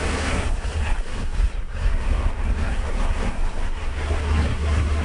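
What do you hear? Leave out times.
A vessel's engine running in a steady low drone, with wind buffeting the microphone and waves splashing against the hull.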